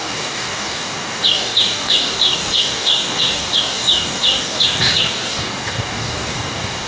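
A bird calling a run of about a dozen short, high notes, roughly three a second, over a faint outdoor background.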